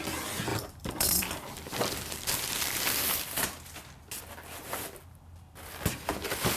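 Plastic courier bag crinkling and rustling as it is pulled off a cardboard box, with a sharp clack from the box being handled about a second in.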